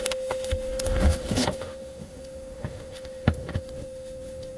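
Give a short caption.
Open-cockpit microlight's engine running with a steady tone as the aircraft rolls slowly along the rough grass strip after landing.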